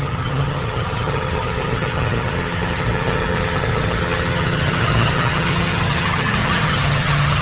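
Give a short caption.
Pickup truck engine running and revving up as the truck manoeuvres.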